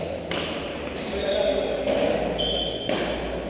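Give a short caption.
Padel rally.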